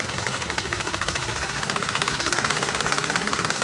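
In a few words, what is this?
machine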